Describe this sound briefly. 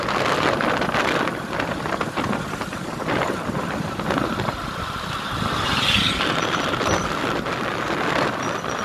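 A motorcycle riding along a paved road: steady engine and road noise with wind buffeting the microphone, in short gusts throughout.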